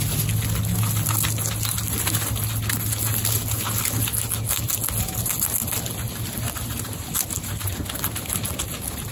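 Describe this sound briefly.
Several guinea pigs chewing and crunching raw carrot slices and celery, a steady patter of small crisp crunches with hay rustling under them.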